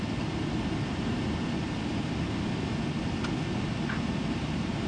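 Steady low cabin rumble of a Boeing 777-300ER taxiing, its GE90 engines at idle, heard from inside the passenger cabin.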